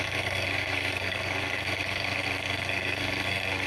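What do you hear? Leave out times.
A big mixer running steadily, its motor giving an even, unchanging drone with several steady tones.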